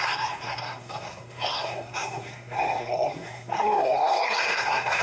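Toddlers babbling and laughing in short bursts, with a louder run of giggling about four seconds in.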